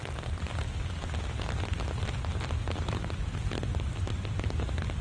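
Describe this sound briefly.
Heavy rain falling steadily, full of sharp individual drop hits.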